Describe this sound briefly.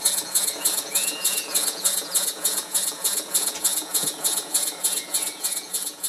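Model mill engine running at speed with a rapid, regular ticking beat, driving a small ball governor through a round belt.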